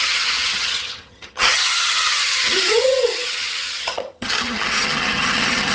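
Battery-powered PJ Masks toy car whirring as its small motor drives it across a tile floor. The whir breaks off abruptly twice, and there is a short rising-and-falling tone about halfway through.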